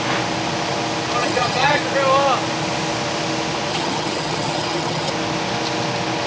Sound effects > Vehicles
VEHCnst Street Construction Cement Mixer Truck Air Brake Usi Pro AB RambleRecordings 003
This is the sound of a cement mixer's after parking to pour cement for street repair. I've included some ambience from the construction area. At #0:06 you can hear one of the workers mention something to the driver. This was recorded in downtown Kansas City, Missouri in early September around 13:00h. This was recorded on a Sony PCM A-10. My mics are a pair of Uši Pros, mounted on a stereo bar in an AB configuration on a small tripod. The mics were placed in an open window facing the street where some road construction was happening. The audio was lightly processed in Logic Pro, The weather was in the low 20s celsius, dry, and clear.
air-brake, construction, cement, vehicle, concrete, site, air, construction-site, cement-mixer, hiss